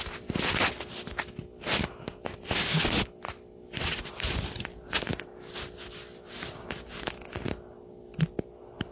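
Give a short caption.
Irregular scraping and rustling bursts with a few sharp clicks: handling noise from fingers tapping and dragging across a phone's touchscreen near its microphone.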